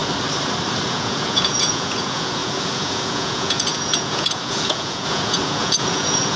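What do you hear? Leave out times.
Metal lathe turning a steel bar: a steady running noise with a low hum, broken by frequent, irregular sharp clinks of metal chips coming off the cut.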